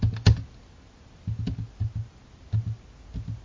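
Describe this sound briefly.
Computer keyboard typing.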